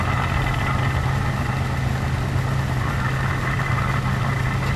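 Steady low engine hum of vehicles idling out of sight, over an even bed of background noise.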